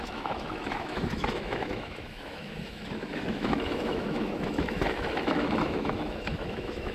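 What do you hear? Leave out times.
Specialized Turbo Levo electric mountain bike riding down a trail: tyres rolling over the ground and the bike rattling, with frequent short knocks, and wind buffeting the microphone.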